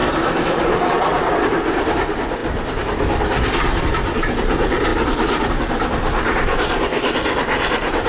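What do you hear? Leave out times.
Hunslet saddle tank steam locomotive working a passenger train, with a continuous run of exhaust beats, a faint steady tone underneath, and the coaches' wheels clattering over the rails.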